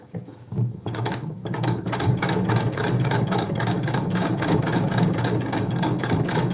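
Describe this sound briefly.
1913 Singer 66 sewing machine, turned by hand, stitching through eight folds of heavy denim-like fabric.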